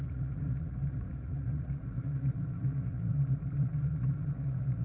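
Evektor light-sport aircraft's Rotax 912 engine and propeller running at low taxi power, a steady drone heard from inside the cockpit.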